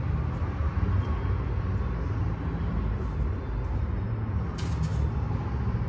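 Steady low rumble of workshop background noise, with a brief higher-pitched rattle about four and a half seconds in.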